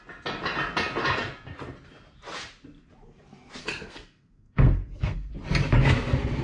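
Bare LS V8 engine block being handled on a workbench: scraping and clattering as it is shifted, then a run of heavy metal knocks and thuds in the second half as it is tipped and set down.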